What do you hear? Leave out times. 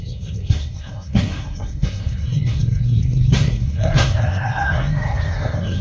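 Chickens in the background.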